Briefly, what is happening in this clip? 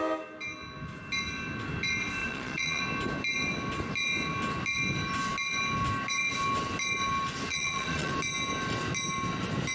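Amtrak California bilevel passenger train passing.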